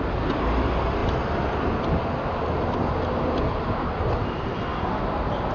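Steady rushing noise of a mountain bike being ridden along a city street, with traffic noise around it.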